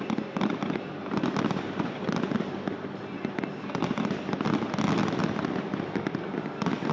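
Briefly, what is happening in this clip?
Aerial fireworks fired from barges offshore, many shells bursting in quick succession: a continuous run of bangs and crackles with no pause.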